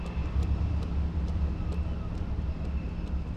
flagpole lanyard and iron work in wind ... xlr sass to zoom h5 ... bird calls from ... starling ... jackdaw ... herring gull ... oystercatcher ... lesser black-backed gull ... unedited extended recording ...